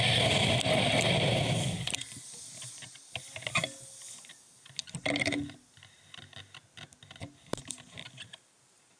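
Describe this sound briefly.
Steady wind and road noise on a bicycle-mounted camera while riding.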